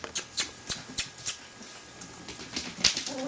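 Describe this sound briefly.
Puppies playing on a hard floor: claws click and skitter.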